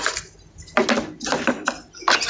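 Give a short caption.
Small clear plastic drawers of a 25-drawer parts cabinet being handled and slid into the rack: a run of irregular light plastic clicks and knocks.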